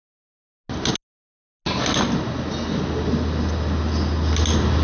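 A handful of sharp computer-mouse clicks, spaced irregularly, against near silence with a faint low microphone hum.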